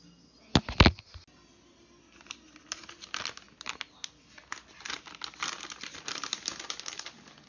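A few loud knocks about half a second in, then a plastic bag of finely shredded cheese crinkling and rustling for several seconds as it is handled.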